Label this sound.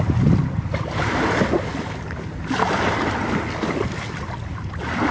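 waves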